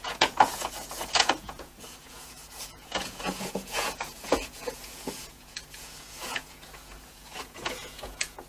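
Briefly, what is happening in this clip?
A damp cloth wiping over a sewing machine's body and its carrying-case base: irregular rubbing swishes mixed with occasional light knocks and clicks as the hand works around the machine.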